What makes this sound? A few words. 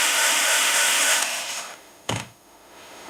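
power tool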